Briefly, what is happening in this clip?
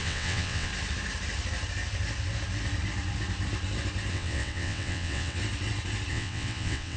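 Cammed 6.0-litre LS V8 with a Sloppy Stage 2 camshaft, idling steadily; the engine has not yet been given its base tune.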